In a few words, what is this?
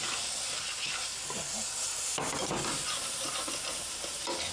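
frying pan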